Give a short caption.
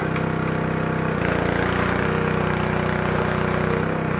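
Engine of a hydraulic bandsaw mill running steadily while the hydraulics roll a large log over on the deck, its note shifting a little as the load changes.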